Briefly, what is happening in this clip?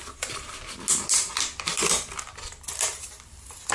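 Paper and cardboard packaging crinkling and rustling as it is handled.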